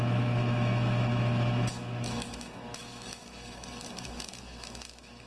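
A loud steady hum for about two seconds that cuts off suddenly, then the irregular crackle and pop of a stick-welding arc as a rod lays tack welds on a snowblower's broken transmission housing.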